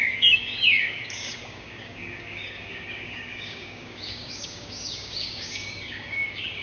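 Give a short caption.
Small birds chirping and twittering in repeated bursts of quick, high notes, over a faint steady hum.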